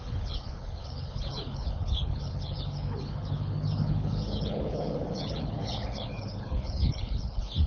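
Small birds chirping in quick short calls again and again, over a low rumble, with a steady low hum from about one to four and a half seconds in.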